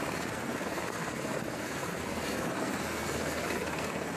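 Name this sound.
aircraft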